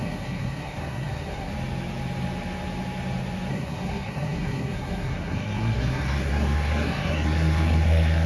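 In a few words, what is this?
car engine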